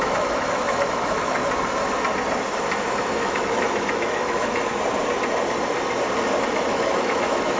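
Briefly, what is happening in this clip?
A 20-inch Davis and Wells bandsaw running steadily, its motor and belt-driven pulley making an even mechanical noise.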